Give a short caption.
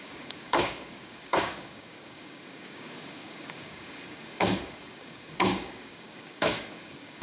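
Axe chopping wood.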